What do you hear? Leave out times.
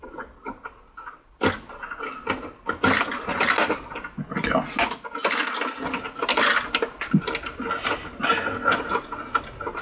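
Hands fitting small parts at the hub of a Mr. Christmas carousel's rotor assembly.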